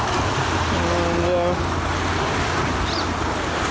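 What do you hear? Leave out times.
Outdoor swimming-pool ambience.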